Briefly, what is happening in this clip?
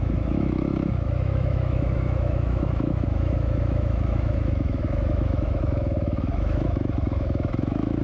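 Yamaha off-road motorcycle engine being ridden hard, the revs constantly rising and falling with the throttle, with clatter over rough ground.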